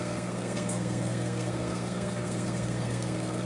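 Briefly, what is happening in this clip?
Aquarium pump humming steadily, with water bubbling and trickling in the tank.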